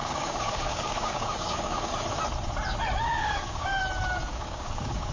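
A rooster crowing once about halfway through, a rising, bending phrase that ends on a held level note, over a steady low rumble and hiss of background noise.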